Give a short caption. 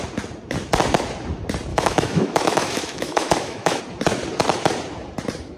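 Aerial fireworks going off in rapid succession.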